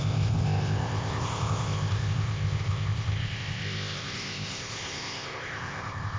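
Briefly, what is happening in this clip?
Snowmobile engine running while pulling a loaded sled over snow.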